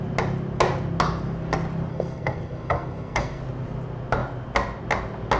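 Hand-held steel-pin dough docker pressed again and again into a thin sheet of biscuit dough, each stroke a sharp tap as the pins knock through onto the granite counter. The taps come about two a second, with a short pause near the middle.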